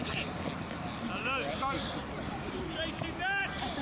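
Short, high-pitched shouts from rugby players or spectators on the pitch, several over a couple of seconds and the loudest near the end, with a sharp knock about a third of a second in.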